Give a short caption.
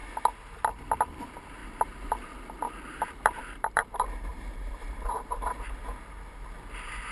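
Snowboard sliding down groomed packed snow.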